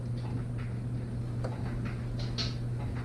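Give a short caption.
Hand tools clicking and clinking against metal as bolts are taken out of a car's wheel-well panel.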